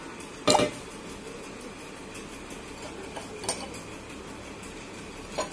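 Stainless steel utensils clinking against each other and the dishwasher's wire rack as they are handled. One sharp clink comes about half a second in, then two faint ones later.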